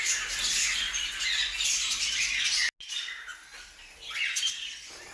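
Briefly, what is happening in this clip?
A group of caged cockatiels chirping and squawking, a continuous chatter of many short overlapping calls.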